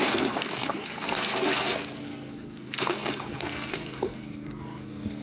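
A boat motor hums steadily, with two bursts of water splashing, the first over the opening two seconds and the second about three seconds in.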